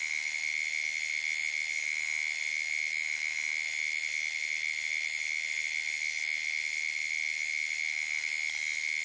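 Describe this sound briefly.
Steady night chorus of calling insects: one shrill high tone with many fainter, higher trills above it.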